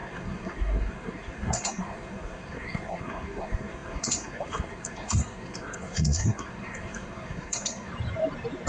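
Scattered quiet clicks of a computer keyboard and mouse while text is edited, about six short clicks, some in quick pairs, over faint room hiss.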